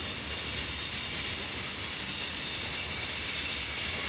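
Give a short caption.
Freight train cars rolling past: a loud, steady rumble of wheels on rail, with high-pitched wheel squeal.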